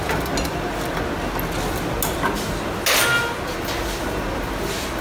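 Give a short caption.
Metal hand tools and parts knocking and clinking on a diesel injection pump being dismantled.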